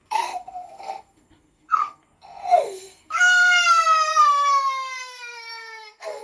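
Toddler crying: several short sobs, then one long wail starting about halfway through that slowly falls in pitch, and a brief cry near the end.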